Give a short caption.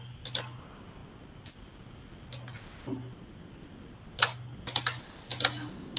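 Computer keyboard keys and clicks, sparse and irregular.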